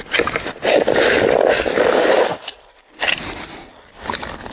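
Corn kernels being scraped off fresh cobs into a bowl: a rough scraping, in two stretches with a short pause about three seconds in.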